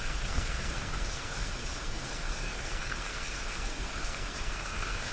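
Gentle water lapping around a wading angler's legs, with a low wind rumble on the microphone.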